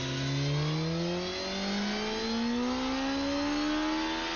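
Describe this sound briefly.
Suzuki Katana's 999 cc inline-four engine, on its stock exhaust, making a power run on a chassis dynamometer.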